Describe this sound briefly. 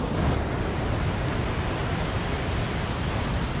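Mountain river rushing through rapids in a rock gorge: a steady noise of white water.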